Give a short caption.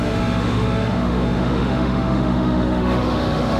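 A pack of mopeds and small motorcycles running at low speed, one small engine close by and loud with many others around it; several times an engine's pitch rises and falls as a bike revs or passes.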